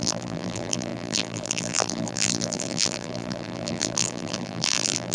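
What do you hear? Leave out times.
Foil wrappers of chocolate eggs crinkling and rustling in short bursts as they are handled.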